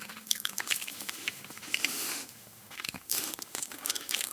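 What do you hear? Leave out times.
Close-miked wet chewing and lip smacking of marinated raw crab (ganjang gejang and spicy yangnyeom gejang) with rice, full of short sharp wet clicks.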